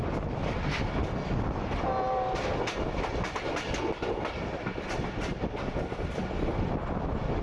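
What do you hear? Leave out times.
A passenger train's coaches running on the track, heard from the open door of a moving coach: a steady loud rumble and clatter of wheels over the rails.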